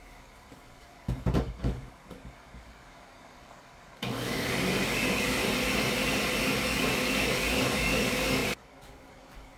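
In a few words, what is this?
blender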